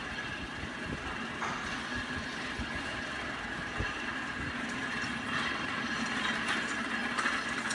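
Hydraulic power unit of an alligator shear running: an electric motor and pump with a steady whine and a few light knocks as the jaw cycles. It grows louder and harsher in the second half.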